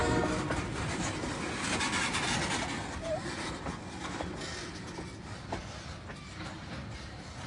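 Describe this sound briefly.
Freight train of tank cars rolling past, steel wheels clicking over the rail joints under a steady rumble.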